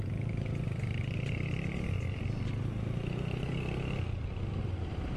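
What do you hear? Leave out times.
Classic Honda CB motorcycle engine running as it rides at low speed in traffic among other motorcycles.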